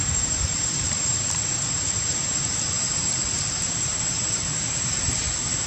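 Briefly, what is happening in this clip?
Steady insect drone, a constant high-pitched buzz over an even outdoor hiss and low rumble.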